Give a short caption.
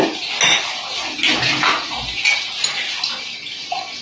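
Kitchenware clinking and knocking as coffee is made at a counter: a mug, containers and a spoon set down and handled, in a string of separate irregular clinks and knocks.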